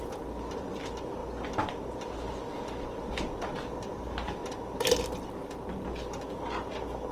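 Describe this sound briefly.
Stock pot of chicken broth with diced potato, leeks and celery bubbling on the stove, a steady watery hiss.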